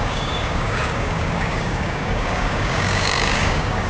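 Heavy street traffic: a steady rumble of buses, jeepneys, cars and motorcycles, with a hissing swell about two and a half seconds in.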